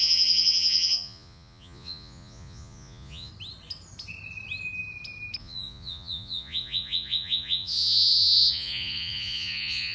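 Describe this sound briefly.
Songbird singing.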